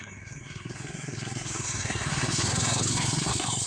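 Motorcycle engine approaching, its steady pulsing note growing louder until about three seconds in.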